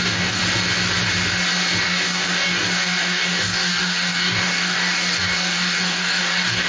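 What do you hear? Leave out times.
TwoTrees TTC H40 CNC machine running a slow laser engraving job: its stepper motors and laser module make a steady hum with a high whine.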